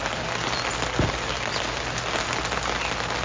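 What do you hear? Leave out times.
Steady rain: an even hiss dotted with small drop ticks.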